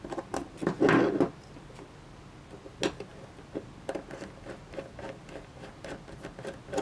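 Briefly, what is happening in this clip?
Small screwdriver ticking and scraping in the screw heads of a small DC motor as its screws are undone to free it from its gearbox.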